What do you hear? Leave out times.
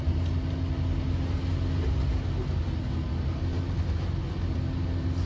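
Scania OmniCity double-decker bus's diesel engine and drivetrain heard from inside the lower deck while it drives along: a steady low rumble.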